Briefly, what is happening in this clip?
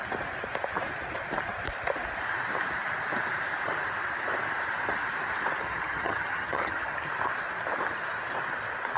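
A hiker's footsteps crunching and scuffing on a dirt trail strewn with leaves and twigs, in an irregular walking rhythm.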